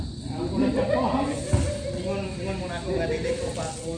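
Men's voices talking and calling out, the words indistinct, with one dull thump about one and a half seconds in.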